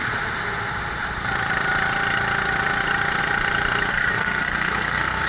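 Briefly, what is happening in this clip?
Rental go-kart engine heard from the kart itself, its revs and loudness rising and falling through the lap.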